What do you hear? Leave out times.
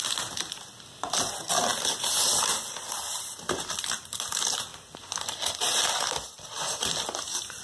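A large cardboard shipping box being opened by hand: packing tape slit and pulled off, and the cardboard flaps scraping and crackling in irregular bursts.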